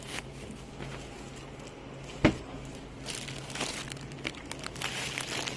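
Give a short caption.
Plastic bag of flatbread crinkling as it is handled, in irregular crackly bursts.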